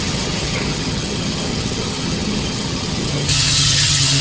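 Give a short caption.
Workshop sanding.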